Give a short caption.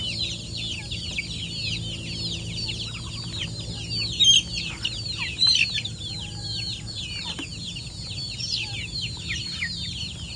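A flock of young kampung chickens peeping without pause: many rapid, high, falling chirps overlapping.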